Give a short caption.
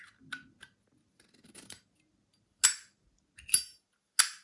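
Zippo 29828 windproof lighter handled: small metallic clicks and taps as the chrome insert is fitted back into the case.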